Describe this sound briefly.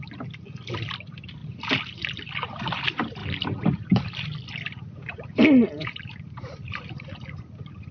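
Water trickling and splashing against a small fishing boat.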